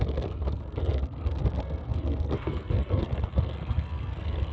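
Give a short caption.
Steady, loud rush and rumble of wind buffeting a camera that is moving fast over rough ground, with continual jolting.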